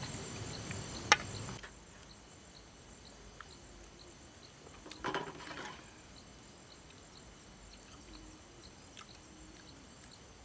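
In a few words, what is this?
insect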